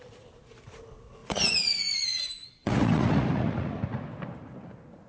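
A 45 mm scream shell firework goes up with a loud screaming whistle that falls in pitch for about a second. It then bursts with a sharp bang, followed by a long fading rumble.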